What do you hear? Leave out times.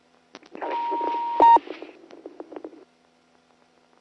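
A police radio channel keyed up without speech.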